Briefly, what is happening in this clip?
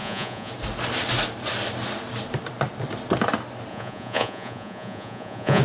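Handling noises: rustling and scattered short clicks.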